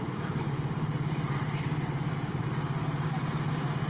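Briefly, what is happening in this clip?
A small engine running steadily with a low, even hum. A few faint, short high chirps sound over it.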